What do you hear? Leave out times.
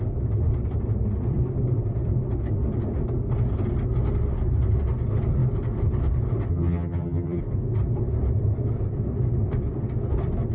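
Ride-on miniature railway train under way: a steady, loud rumble of the coach running along the track behind its small locomotive, with faint clicks throughout.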